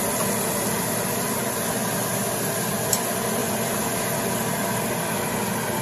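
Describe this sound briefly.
Ginger, garlic and green chili paste sizzling in hot oil with mustard seeds in a nonstick pot, stirred now and then, over a steady mechanical hum.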